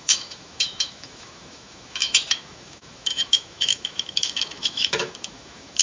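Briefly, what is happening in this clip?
Steel parts of an old hand-operated hair clipper clicking and scraping against each other as it is put back together by hand.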